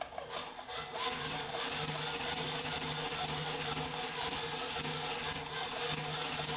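Claes 8346/20 open-arm industrial sewing machine running and stitching a zipper into a leather boot. It starts just after the beginning and runs at an even speed.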